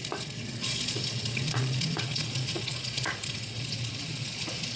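Chopped onions sizzling in hot oil in an earthenware clay handi. The sizzle swells about a second in as the onions land in the oil, with a few sharp crackles and pops.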